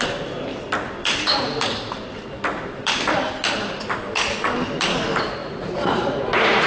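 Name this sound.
table tennis ball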